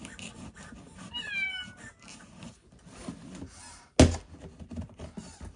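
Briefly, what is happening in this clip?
A knife scraping and cutting the packing tape on a cardboard box, with irregular taps and rubbing.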